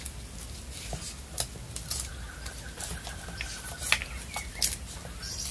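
Fresh green bean pods being split and shelled by hand: faint scattered snaps, rustles and light clicks of shelled beans against a plastic bowl.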